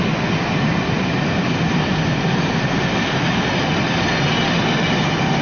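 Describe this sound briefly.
Passenger coaches rolling past on the track.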